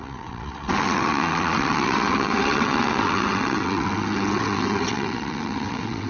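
A 1987 Mitsubishi Fuso truck's diesel engine running as the truck moves off and drives away. It gets suddenly louder about a second in, then holds steady and eases off slightly near the end.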